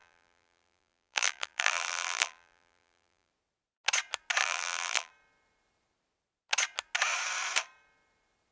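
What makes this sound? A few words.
camera shutter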